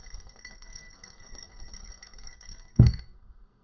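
A die rattling fast inside a shot glass shaken by hand, the glass ringing steadily with each knock. About three seconds in, the glass is slammed mouth-down onto the table with a loud thud, and the rattling stops.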